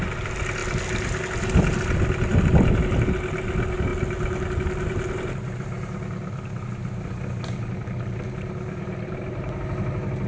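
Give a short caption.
Motor of a small river taxi boat running steadily on the water.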